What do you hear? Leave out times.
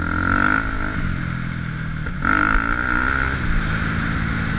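KTM enduro motorcycle engine revving up and down over and over as the bike is ridden over rough trail, with rattle and clatter from the bike.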